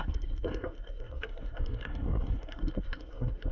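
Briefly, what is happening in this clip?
Water sloshing and gurgling around a camera held underwater while snorkeling, muffled, with irregular low surges and thumps over a steady rush.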